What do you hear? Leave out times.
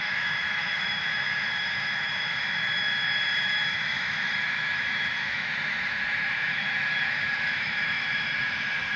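Boeing 707's jet engines running at taxi power as the airliner rolls slowly along the taxiway: a steady whine made of several high tones over a broad rush.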